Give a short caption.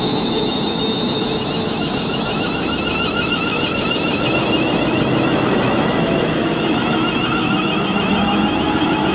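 London Northwestern Railway electric multiple unit moving along the platform.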